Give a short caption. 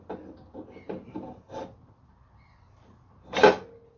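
Classic Mini rear brake drum being worked onto its hub over the wheel studs.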